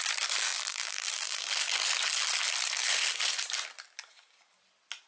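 Thin clear plastic bag crinkling continuously as a watch is pulled out of it, stopping about three and a half seconds in. A single short click follows near the end.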